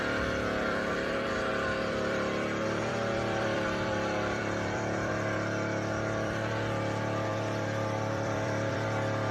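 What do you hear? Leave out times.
Small engine of a motorised pole-climbing machine revving up and running steadily as it drives the climber up a utility pole.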